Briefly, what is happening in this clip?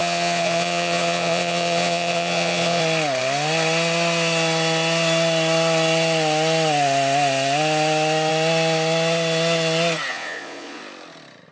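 Chainsaw at full throttle ripping a thin board lengthwise off a squared timber, its pitch sagging briefly under load from time to time.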